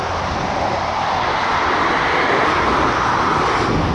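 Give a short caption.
Highway traffic passing below a footbridge.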